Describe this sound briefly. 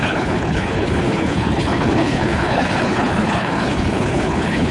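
Union Pacific mixed freight train's tank cars and boxcars rolling past quickly, wheels clattering over the rail joints and crossing in a steady, loud rush of wheel and car noise.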